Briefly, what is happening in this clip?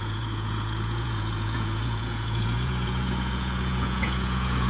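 Kubota M6040SU tractor's four-cylinder diesel engine running steadily under load while pulling a disc plough through mud.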